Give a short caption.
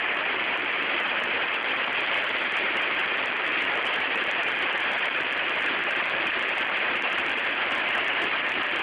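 Loud, steady roar of rushing river water as a boat is driven through a fast current and rapids.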